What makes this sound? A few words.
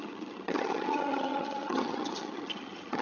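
tennis ball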